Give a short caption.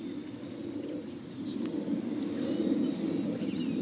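Outdoor ambience: a steady low rumble with faint bird chirps over it.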